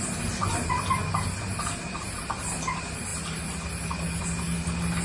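Dog lapping and eating from a plastic bowl: small, soft, irregular wet clicks, over a low steady hum and faint chirping of insects.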